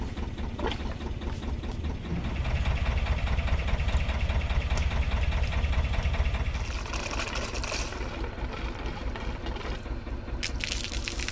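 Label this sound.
boat engine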